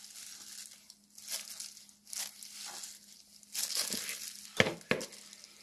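Plastic glove crinkling and soft rustles as handfuls of blanched scallions go into a plastic bowl, with two sharp knocks about four and a half seconds in.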